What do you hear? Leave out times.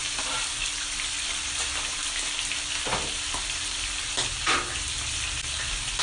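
Diced raw chicken breast sizzling in hot oil in a frying pan, the sizzle starting as the pieces go in and running on steadily. A few sharp clicks and taps stand out as more ingredients are scraped in off a cutting board.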